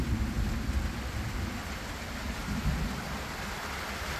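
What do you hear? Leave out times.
Heavy rain falling steadily.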